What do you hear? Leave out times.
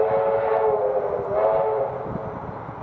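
Steam whistle of the K class steam locomotive K183, sounding a chord of several notes.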